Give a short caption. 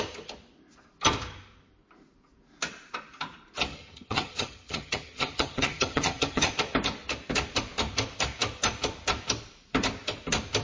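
Shop press pumping its ram down to press the belt pulley onto the water pump shaft: rapid, even mechanical clicking in several long runs, with two short pauses.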